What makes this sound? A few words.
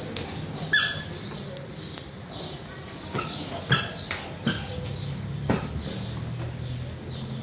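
blackbird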